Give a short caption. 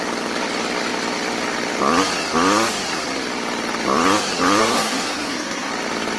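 Homelite string trimmer's small two-stroke engine idling steadily.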